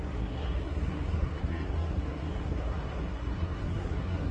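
Steady low hum with faint hiss: background room noise during a pause in speech.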